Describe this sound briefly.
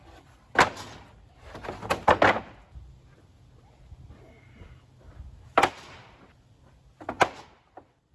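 Wooden pallets knocking and clattering as they are slid and stacked by hand, about eight separate knocks.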